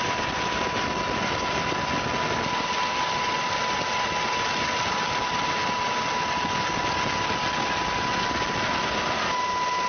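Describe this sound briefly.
Steady aircraft turbine noise.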